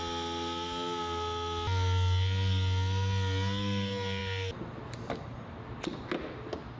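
Dual-action (DA) sander running steadily while sanding old clear coat on a car hood with 240 grit, its pitch stepping down slightly about one and a half seconds in. It stops about four and a half seconds in, and scattered clicks and rubbing follow.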